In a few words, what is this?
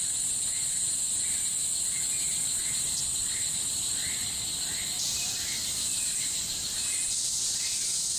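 insects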